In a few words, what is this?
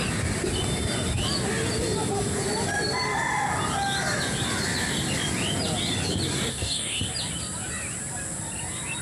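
rooster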